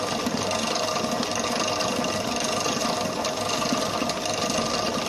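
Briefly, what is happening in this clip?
Electric bakery stand mixer starting up abruptly and running steadily, its motor and gearing giving a constant hum of several steady tones as the flat beater churns butter cream icing in a steel bowl.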